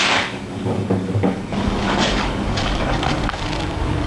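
A small LCD monitor, knocked off its perch by a coilgun projectile, crashes and clatters onto a desktop; the noise dies away within about half a second. A few faint ticks follow.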